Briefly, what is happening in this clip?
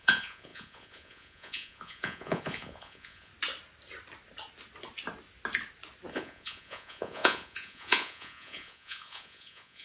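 Spoons clinking and scraping against ceramic bowls while two people eat curry, with irregular small taps and clicks and some chewing and slurping.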